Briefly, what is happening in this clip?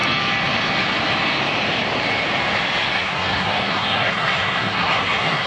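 Boeing 727-200 Super 27's three Pratt & Whitney JT8D turbofan engines at take-off thrust, a loud steady jet noise through the take-off roll and lift-off.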